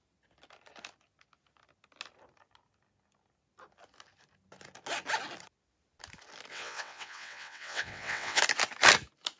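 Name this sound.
plastic packaging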